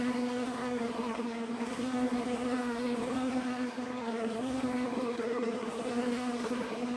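Race car engines running at high revs: a loud, steady drone in which several engine notes are layered together.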